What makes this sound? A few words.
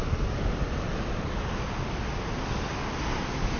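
wind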